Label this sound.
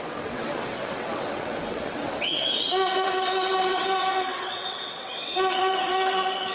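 horn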